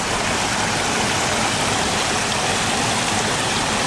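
Steady rush and splash of water pouring from water slides into a swimming pool.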